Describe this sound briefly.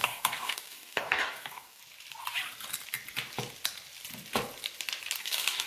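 Taco meat sizzling in a wok, with repeated clinks and scrapes of a knife and spoon scooping salsa from a jar and stirring it into the meat.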